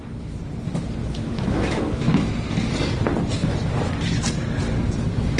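Scattered light knocks and scuffs, about one every second, from people moving about on a training floor, over a steady low room hum.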